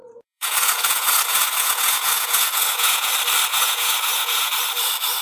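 Electric food processor running on its Food Chop/Salsa setting, its blade chopping chunks of fresh coconut into grated coconut. The motor starts abruptly about half a second in and then runs loud and steady.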